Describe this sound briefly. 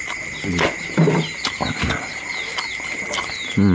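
Insects trilling steadily, with small bird chirps over them.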